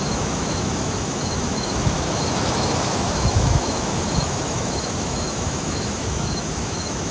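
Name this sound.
insects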